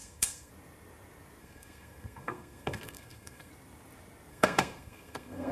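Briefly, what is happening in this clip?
Several sharp clicks and knocks of objects being handled.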